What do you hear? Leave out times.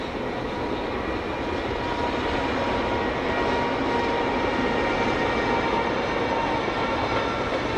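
Freight train of tank wagons behind a JR Freight EF210 electric locomotive passing.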